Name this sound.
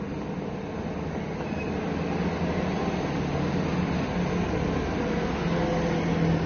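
engine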